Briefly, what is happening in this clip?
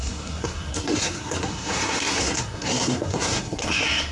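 Irregular clicks, taps and short scrapes of a TV circuit board and jumper wire being handled while the wire is soldered on, over a steady low hum.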